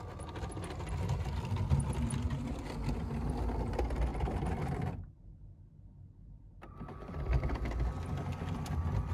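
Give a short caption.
LEGO train motor driving a small metro train along plastic track, a whirring, rattling run with a steady whine.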